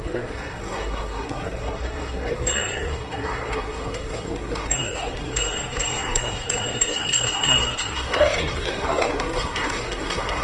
Ernst-Reuter-Platz, Monheim am Rhein, Deutschland - Monheim am Rhein - Ernst Reuter Platz
At Ernst Reuter Platz in Monheim am Rhein - the sound of the square near the small playground - children runnining around and making noises
soundmap nrw - topographic field recordings and social ambiences
Nordrhein-Westfalen, Deutschland